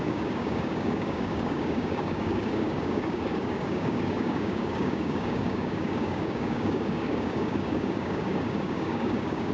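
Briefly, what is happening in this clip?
Steady rushing of flowing water, as of a forest stream, with no breaks or changes.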